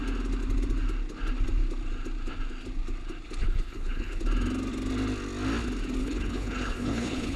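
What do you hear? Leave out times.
KTM enduro dirt bike engine running at low revs, the revs rising and falling as it picks its way over loose rock, with a couple of sharp knocks of rock against the bike.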